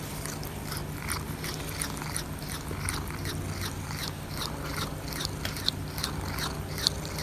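A tabby kitten nibbling and chewing on a person's hand: a steady run of small, wet mouth clicks, with two louder ones near the end.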